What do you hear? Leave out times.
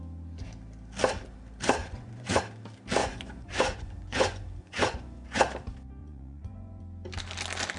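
Kitchen knife slicing an onion thinly on a wooden cutting board.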